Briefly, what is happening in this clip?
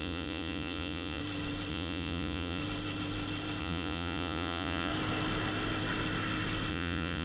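Dafra Super 50cc moped engine running steadily at cruising speed, its pitch creeping slowly upward.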